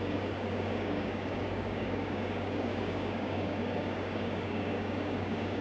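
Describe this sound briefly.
A steady, even rumbling noise with a constant low hum underneath, unchanging throughout.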